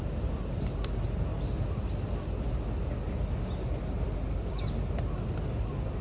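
Steady outdoor background noise with small birds chirping briefly now and then, and a sharp click about a second in.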